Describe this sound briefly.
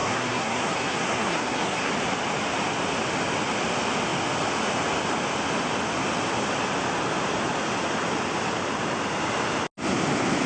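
Steady rushing of a creek in flood, churning whitewater rapids.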